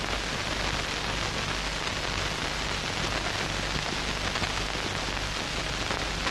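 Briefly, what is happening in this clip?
Steady rain, an even hiss with fine pattering, over a steady low hum.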